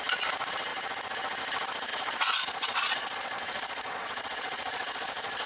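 Steel gauntlet plate scraping and rubbing as it is shifted and turned on a steel stake, over a steady hiss, with a louder scrape about two seconds in.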